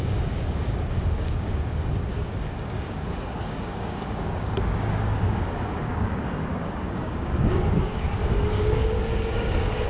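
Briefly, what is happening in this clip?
City street traffic as a steady low rumble.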